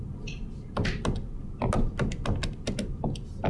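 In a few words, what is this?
key presses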